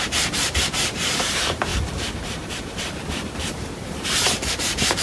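A crumpled, slightly moist paper towel rubbed over wet acrylic paint on paper, smearing the paint down: a faint, scratchy hiss of many short strokes, several a second, a little louder near the end.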